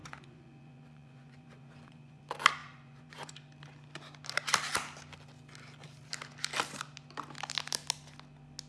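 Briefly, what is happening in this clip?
Packaging of a disposable vape being unwrapped by hand: the cardboard box is opened, and the device's plastic pouch is crinkled and torn open.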